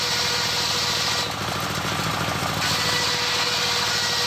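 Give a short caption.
A homemade circular saw bench driven by a stationary single-cylinder diesel engine ripping waru wood into rafters.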